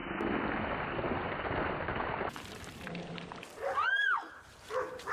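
A bucket of ice water pouring and splashing down over a person's head for about two and a half seconds. About three and a half seconds in comes one high yell that rises and falls in pitch.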